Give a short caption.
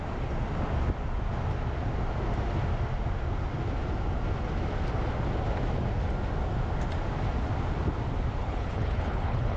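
A vehicle driving: a steady engine and road rumble with wind on the microphone, and a couple of brief clicks along the way.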